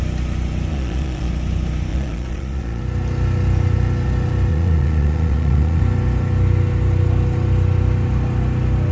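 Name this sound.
engine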